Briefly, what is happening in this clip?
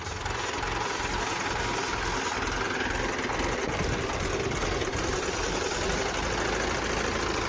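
Diesel tractor engine running steadily with a pulsing low beat.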